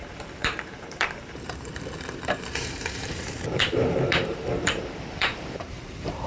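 Wooden kendama ball clacking against the toy's cups and spike, sharp knocks about every half second: four, a pause of a couple of seconds, then four more.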